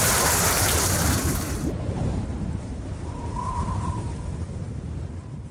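Audience applauding, a dense crackling clatter of many hands. About two seconds in it cuts to a duller, quieter rumbling noise that fades out at the end.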